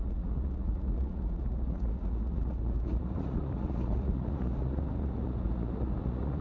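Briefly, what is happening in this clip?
Car cabin noise while driving slowly: a steady low rumble of engine and tyres on the road, with a few light clicks or rattles here and there.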